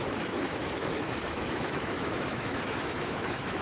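Steady rush of floodwater flowing over a village road after a cloudburst, a dense, even sound heard through a phone's microphone.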